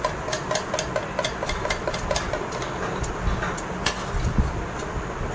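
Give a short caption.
Metal spoon whisking an egg and milk mixture by hand in a plastic bowl: a rapid, steady clicking of spoon against bowl with a faint sloshing.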